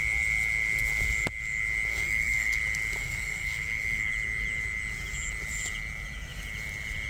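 Steady high-pitched trilling chorus of rice-paddy frogs and insects, with a low rumble beneath and one sharp click about one and a half seconds in.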